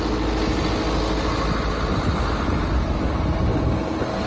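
The John Deere 135C excavator's Isuzu diesel engine running steadily at idle. It is heard close up from on top of the machine, beside the engine hood.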